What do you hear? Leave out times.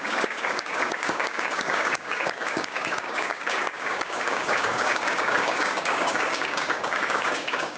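Large standing audience applauding, a dense mass of many hand claps kept up steadily.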